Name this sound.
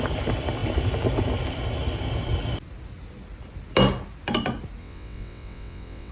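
boiling soup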